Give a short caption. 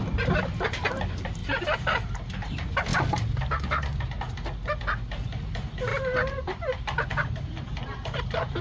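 A gamefowl rooster and hen clucking now and then in their pen.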